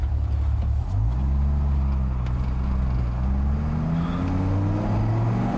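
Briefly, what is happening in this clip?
Dodge Viper's 8.0-litre V10 pulling under acceleration, heard from inside the cabin.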